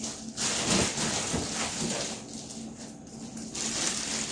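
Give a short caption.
Clear plastic wrapping crinkling and rustling as it is pulled and handled, with the foam packing insert shifting against it, in irregular bursts.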